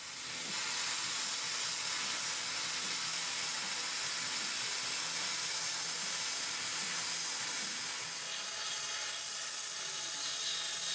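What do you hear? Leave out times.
Small CUT-40 air plasma cutter cutting through the steel wall of an old propane tank.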